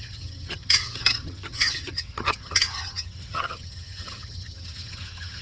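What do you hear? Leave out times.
Spoons scooping and scraping against plates and a cooking pot, with scattered sharp clinks, over a steady low hum.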